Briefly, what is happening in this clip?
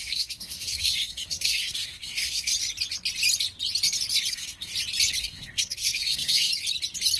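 A flock of lovebirds chirping and chattering continuously: a dense, high-pitched twittering of many birds at once, with no pauses.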